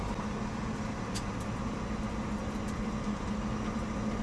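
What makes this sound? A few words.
car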